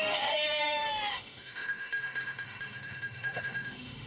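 Garut sheep bleating: one long, wavering bleat lasting about a second and a half. It is followed by a faint steady high whine.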